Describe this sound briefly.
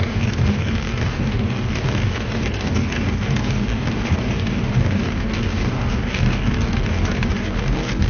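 Rain falling on a car's windshield and body, heard from inside the cabin over a steady low rumble of tyres on the wet road.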